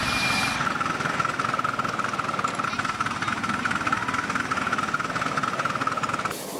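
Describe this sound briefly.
Small live-steam ride-on locomotive running with a steady hiss of steam.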